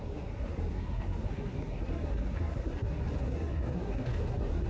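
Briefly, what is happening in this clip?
Wind buffeting the microphone: a steady, uneven low rumble with a faint hiss above it.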